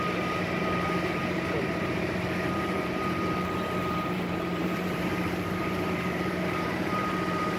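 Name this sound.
boat engine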